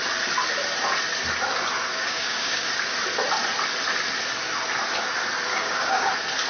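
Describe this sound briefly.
Bathroom sink tap running while a face is rinsed with water at the sink after shaving.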